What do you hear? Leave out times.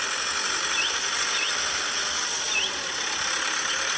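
Small electric motor of a toy tractor's tipping trailer whirring steadily as the trailer bed tilts up to dump sand.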